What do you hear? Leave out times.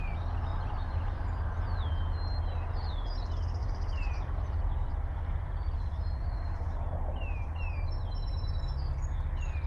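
Small birds chirping and calling all around, in many short, high, downward-slurred notes, over a steady low hum and a soft hiss.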